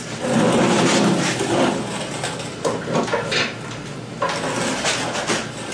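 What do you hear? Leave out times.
Hand-work noises of parts and tools being handled.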